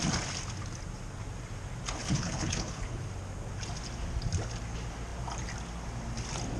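Small waves lapping and sloshing against a boat hull, with a steady low rumble of wind on the microphone. A few short sharp knocks and clicks, the loudest about a third of half a second in and about two seconds in.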